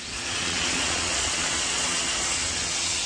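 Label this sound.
scrub brush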